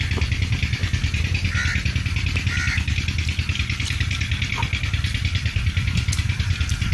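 An engine running steadily in the background with a fast, even beat.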